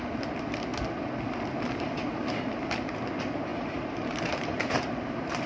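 Steady hiss of heavy rain under short, scattered crackles of a plastic potato-chip bag being handled and chips being eaten, with a denser burst of crackling about four and a half seconds in.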